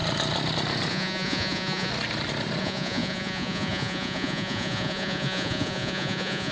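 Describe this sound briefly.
Maru SV20 brush cutter's small petrol engine running steadily at idle.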